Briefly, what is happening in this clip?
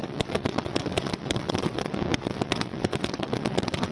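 Aerial fireworks barrage: many shells bursting in rapid succession, a continuous string of sharp bangs and crackling.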